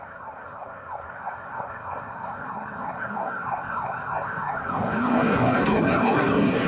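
Emergency-vehicle siren in a fast yelp, sweeping up and down about three times a second and growing louder. About four and a half seconds in, a rushing noise joins it. The siren stops near the end and a brief loud bump follows.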